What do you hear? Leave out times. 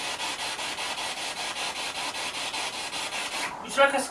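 Spirit box scanning through radio stations.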